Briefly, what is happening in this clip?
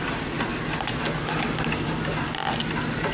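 1920 German B W L Napoleon-hat mantel clock ticking quietly, with a few louder, irregular clicks and knocks.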